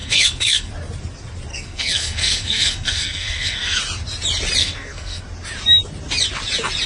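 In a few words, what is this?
parakeet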